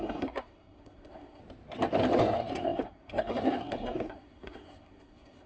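Portable electric sewing machine stitching in three short bursts with pauses between: the first stops about half a second in, and two more of about a second each follow near the middle. These are the first few stitches of a hem, sewn before the fabric edge is fed into the hemming foot.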